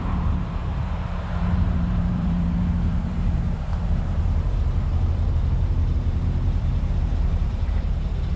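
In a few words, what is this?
truck engine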